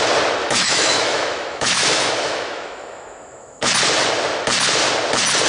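AR-style carbine firing single aimed shots: seven shots, about a second apart, with a longer pause after the third. Each report trails off in a long echo.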